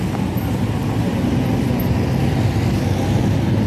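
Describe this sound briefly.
Street traffic: a steady low rumble of passing cars and motorbikes.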